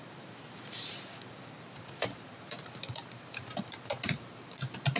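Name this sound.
keyboard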